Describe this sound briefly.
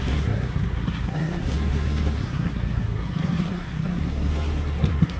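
Outdoor market ambience: indistinct voices with a steady low rumble, broken by a few short clicks and knocks.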